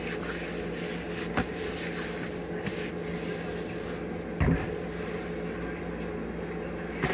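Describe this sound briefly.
Food jars and plastic containers being handled, wiped and set down on a kitchen countertop.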